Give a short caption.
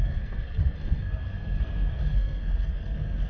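Motorcycle running along the road, its engine note mixed with a heavy, fluctuating wind rumble on the microphone and a steady faint whine.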